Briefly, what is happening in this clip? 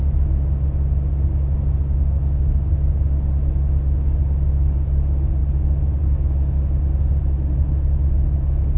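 Car driving at motorway speed, heard from inside: a steady low drone of engine and tyre-on-asphalt noise.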